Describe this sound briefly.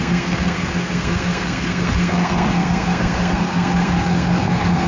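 Boat motor running steadily under way, a constant low hum, with wind rumbling on the microphone.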